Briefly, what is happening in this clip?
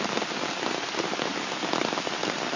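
Heavy rain falling steadily, a continuous hiss with small drop ticks scattered through it.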